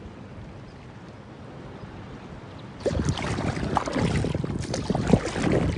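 Water splashing and sloshing around a small inflatable dinghy moving across a calm cove, with wind on the microphone. It starts suddenly about two and a half seconds in, after a stretch of faint steady hiss.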